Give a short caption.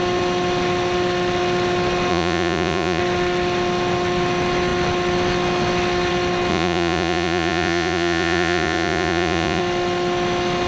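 Electric motor and pusher propeller of an Easystar 2 model plane at full power in a climb, heard from on board.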